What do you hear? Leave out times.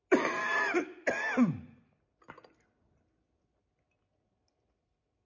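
A man clearing his throat in two harsh, rasping pushes.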